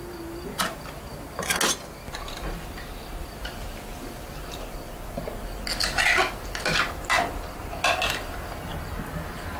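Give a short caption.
Metal teaspoon clinking against a cup while stirring: a few separate clinks.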